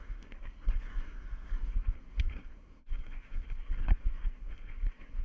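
A hiker's footsteps and trekking-pole strikes, first in snow, then on a leaf-littered forest trail, with wind and handling rumble on the microphone throughout. The sound drops out briefly a little past halfway.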